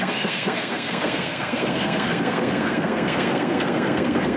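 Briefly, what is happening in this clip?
BR Standard Class 2 steam locomotive 78018 passing under steam.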